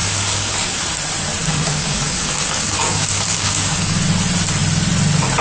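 Oil sizzling steadily on a hot iron tawa as a silicone brush spreads it over a cooking methi paratha, with a few light crackles along the way.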